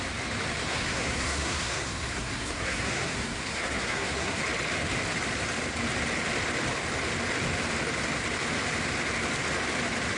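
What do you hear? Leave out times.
Steady, fairly heavy rain falling on trees and roofs, an even hiss that holds without a break.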